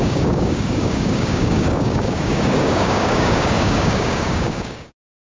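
Steady rush of ocean surf with wind buffeting the microphone; it cuts off suddenly about five seconds in.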